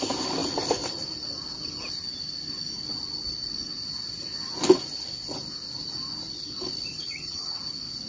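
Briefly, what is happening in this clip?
Steady high-pitched drone of insects in the countryside.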